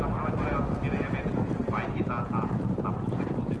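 Outdoor racecourse sound under a live steeplechase broadcast: a steady low rumble with wind on the microphone and faint distant voices.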